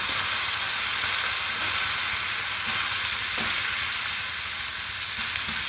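Freshly added spiced yogurt sizzling steadily in hot ghee with fried green chillies and curry leaves in a nonstick frying pan, as it is stirred with a wooden spatula.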